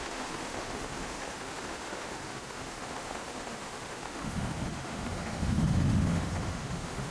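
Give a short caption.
Heavy rain falling steadily on a concrete rooftop, an even hiss throughout.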